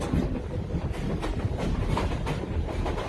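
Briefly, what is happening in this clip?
Passenger train rolling along the track, heard from an open-air car: a steady low rumble of wheels on rail with frequent clicking and clacking.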